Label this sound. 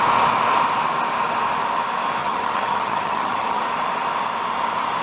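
hair dryer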